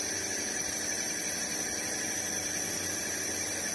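CNC lathe turning a gunmetal (bronze) bush, the tool insert cutting under coolant spray: a loud, steady high-pitched whine over hiss.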